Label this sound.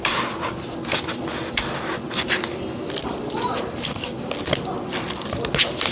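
slime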